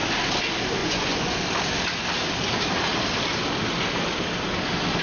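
Steady noise of traffic on a busy city street, with a few light clicks.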